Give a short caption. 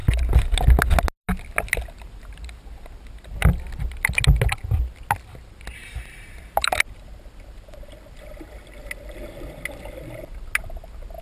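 Water noise around an underwater camera.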